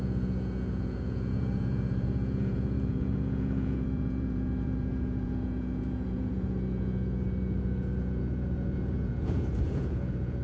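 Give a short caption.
Alexander Dennis Enviro 200 single-decker bus running at road speed, heard from inside the passenger cabin: a steady engine and drivetrain drone over tyre and road noise.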